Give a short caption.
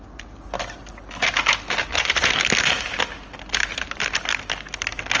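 Scattered clicks and taps of marker pens and caps on a clear plastic pen pack.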